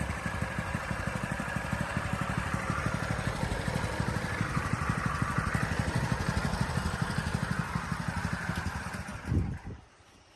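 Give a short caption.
Lifan 6.5 hp single-cylinder petrol engine (low-speed version) running steadily with a fast, even firing beat.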